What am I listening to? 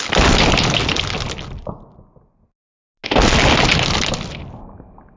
Sound effects > Natural elements and explosions
rock impact w cracking sound heavens feel 01012026
sounds of custom rock explosion cracking ground sounds. Can be used for characters superhero landing or preparing to fly.
anime, explode, huge